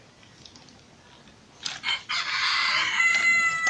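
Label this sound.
rooster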